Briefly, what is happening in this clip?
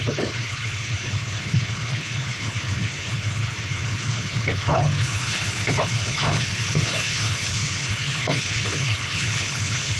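Green chilies and garlic sizzling steadily in hot oil in a wok.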